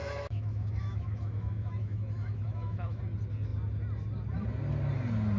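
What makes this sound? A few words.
car engine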